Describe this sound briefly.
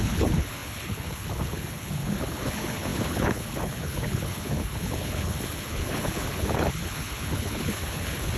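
Hurricane wind gusting hard against the microphone as a deep, rough rumble, with heavy rain hissing and surf beneath.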